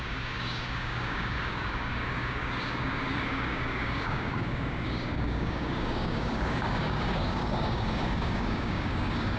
Wufu 4th Rd., Yancheng Dist., Kaohsiung City - Night street
Night street, Bird sound, Traffic sound
Kaohsiung City, Taiwan, 25 April 2018, 00:11